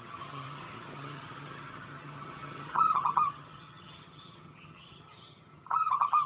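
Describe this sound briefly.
Zebra dove (perkutut) cooing.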